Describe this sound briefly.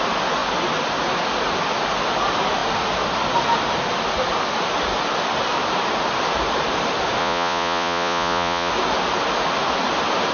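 Floodwater rushing along a street, a steady full hiss with some low rumble.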